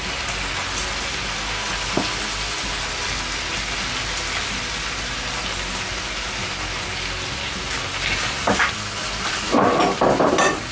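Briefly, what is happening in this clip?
Koottu curry sizzling steadily in a pan.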